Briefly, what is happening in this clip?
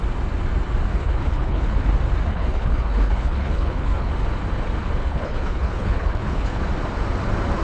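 Car driving on the road.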